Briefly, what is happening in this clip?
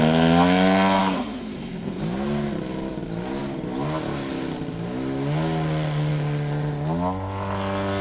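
3W 100 B2 twin-cylinder two-stroke petrol engine of an Aeroworks Edge 540T radio-controlled aerobatic plane, running in flight.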